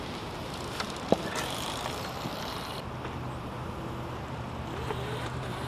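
Whine of an OSET electric trials motorcycle's motor, wavering and growing louder near the end as the bike comes back under throttle, over a steady outdoor noise haze with a couple of sharp clicks about a second in.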